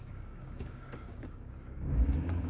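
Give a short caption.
Car running, heard from inside the cabin.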